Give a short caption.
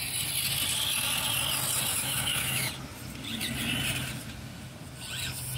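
Axial SCX24 Deadbolt 1/24-scale RC crawler driving over rock: its small electric motor and gears whine in bursts, with tyres scrabbling on stone.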